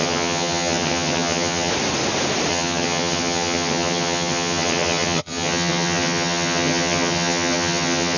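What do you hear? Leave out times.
Rushing river water running over rocks and rapids, a steady hiss.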